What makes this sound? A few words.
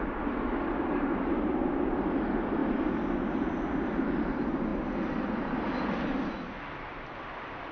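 jet engine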